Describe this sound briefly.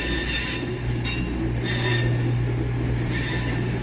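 Class 221 Super Voyager diesel multiple unit moving through the station with its engines droning low and steady.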